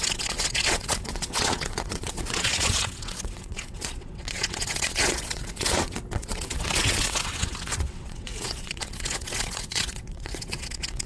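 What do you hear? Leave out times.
Foil wrapper of a trading card pack crinkling and tearing as it is handled and ripped open.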